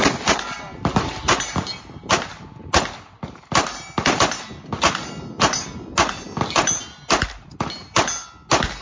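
CZ DWX pistol fired in a steady string of shots, about two a second, some with a short ringing tail.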